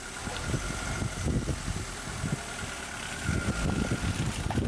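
Vehicle engine idling, an uneven low running sound that grows louder for the last second or so.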